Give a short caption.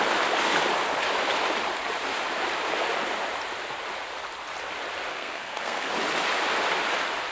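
Small waves washing against a rocky shoreline.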